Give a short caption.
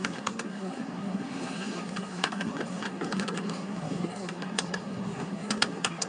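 Screwdriver turning the small screws that hold a motorcycle's plastic tail-light lens, giving a scatter of light, irregular clicks and ticks.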